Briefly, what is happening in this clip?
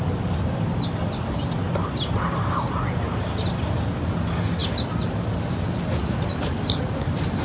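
Small birds chirping in the background: quick, high, falling chirps, several in a row with short gaps, over a steady low hum.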